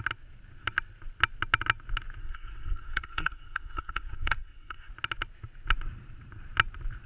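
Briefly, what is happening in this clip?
Mountain bike ride heard through a rider-mounted action camera: a muffled rumble of tyres and wind with frequent sharp clicks and knocks as the bike and camera jolt over a rough, muddy grass trail.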